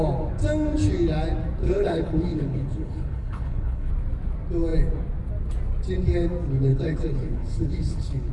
National Chiang Kai-shek Memorial Hall, Taipei - Speech
event activity of the Tiananmen Square protests, Sony PCM D50 + Soundman OKM II